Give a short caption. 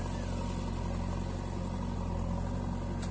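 JCB 3DX backhoe loader's diesel engine running steadily under hydraulic load as it digs and moves earth, with a few short sharp knocks scattered through.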